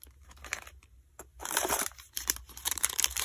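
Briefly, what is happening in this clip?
Plastic snack wrappers crinkling and rustling as they are handled, in irregular bursts.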